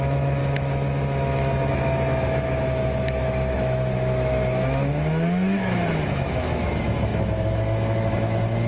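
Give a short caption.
1990 Arctic Cat Jag snowmobile's two-stroke engine running under way.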